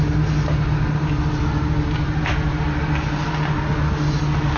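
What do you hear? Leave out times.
Steady low hum of an idling engine, with a few sharp clicks scattered through it.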